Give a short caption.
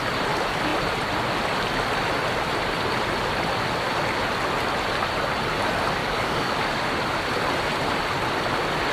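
Mountain stream pouring over a fallen log in a small, wide waterfall and splashing over the rocks below: a steady, even rush of falling water.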